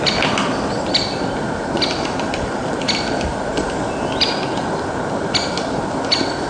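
Great spotted woodpecker giving short, sharp call notes, roughly one a second, over a steady low background hum.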